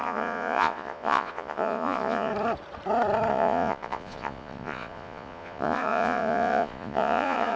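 A dog gives a series of long, wavering cries, about six in all and each close to a second long, with short gaps between them.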